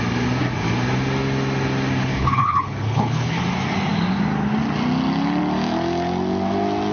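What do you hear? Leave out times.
A GMC Syclone's turbocharged 4.3-litre V6 and a Chevrolet Corvette launching off a drag-strip start line and accelerating hard.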